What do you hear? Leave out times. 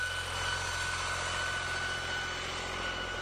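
Steady engine hum with a high whine from a passing vehicle.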